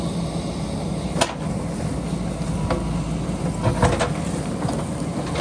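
JCB backhoe loader's diesel engine running steadily while the bucket digs into rocky soil, with sharp knocks and scrapes of the bucket on stones: one about a second in, and several around three and a half seconds in and near the end.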